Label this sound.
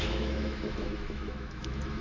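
truck engine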